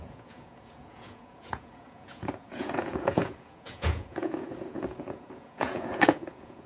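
A plastic ball rolling around the track of a circular cat scratcher toy, with short clatters and scrapes on and off as a kitten bats at it, loudest about half a second in from the middle and again near the end.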